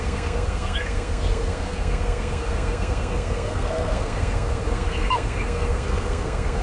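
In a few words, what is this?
birds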